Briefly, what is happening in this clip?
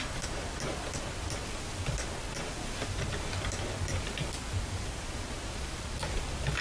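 Irregular sharp clicks of computer input at a desk, from mouse buttons and keys.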